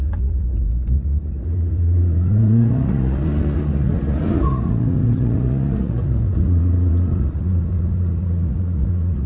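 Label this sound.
car engine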